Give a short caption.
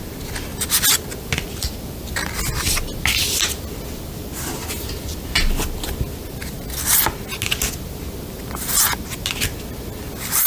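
Pokémon trading cards being flipped through by hand, each card slid across the others in the stack: faint, short papery swishes and flicks at irregular intervals.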